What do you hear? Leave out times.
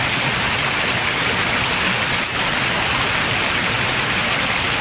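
Steady, even hiss of water, with nothing else standing out.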